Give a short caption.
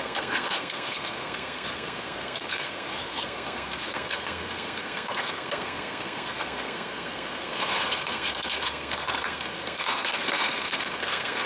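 Copper tissue foil being folded and creased by hand, crinkling and crackling in short spells of crisp rustles and clicks, with quieter stretches between.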